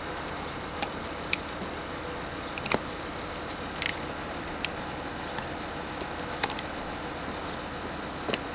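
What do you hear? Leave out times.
Utility knife with a fresh blade slicing through an above-ground pool's vinyl liner wall, a faint cutting sound over steady background noise.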